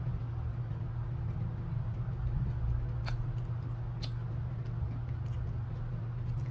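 Steady low hum with a couple of short, sharp little clicks about halfway through: eating sounds as tilapia is picked apart by hand and chewed.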